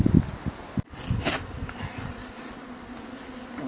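A swarm of honeybees buzzing in the air, a steady hum. A low rumbling on the microphone fills the first second, then stops abruptly at a cut.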